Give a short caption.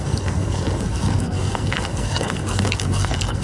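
A Shiba Inu chewing and tearing at a paper sheet face mask.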